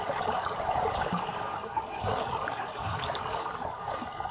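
Swimming pool water churning and bubbling around a swimmer as she turns at the wall and kicks away, with scattered small pops of bubbles in a steady rush.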